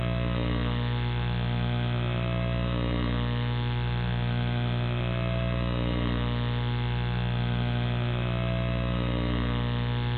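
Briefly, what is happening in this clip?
Steady electrical hum with a dense stack of overtones, unchanging throughout.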